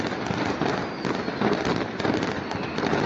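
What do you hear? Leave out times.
A huge mass of fireworks going off at once: a dense, unbroken crackle of countless rapid pops and bangs.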